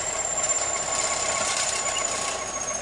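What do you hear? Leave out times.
A 17- to 18-tonne crawler bulldozer running under load as it pushes soil along an earth dam, its engine working steadily. A thin high whine runs through it, slowly wavering in pitch.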